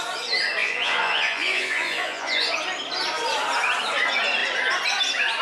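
Caged songbird singing a fast run of varied chirps and whistled phrases, with other birds chirping at the same time.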